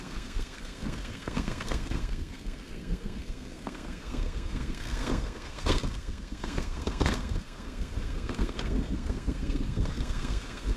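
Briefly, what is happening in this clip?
Wind buffeting the microphone as an e-mountain bike is ridden, a steady deep rumble, with several sharp knocks and rattles from the bike scattered through it.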